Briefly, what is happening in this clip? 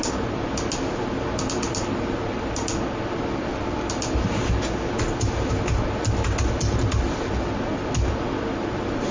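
Clicking keystrokes on a computer keyboard as someone types, faint and irregular.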